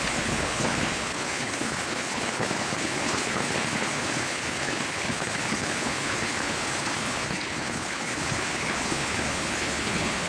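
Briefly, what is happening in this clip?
Torrential rain pouring onto pavement and flooded street, a dense, steady hiss.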